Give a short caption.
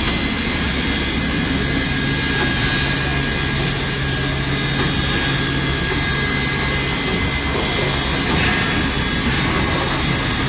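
Steam locomotive 3526, double-heading with 3801, drifting slowly in: a steady hiss and rumble that grows gradually louder as it approaches.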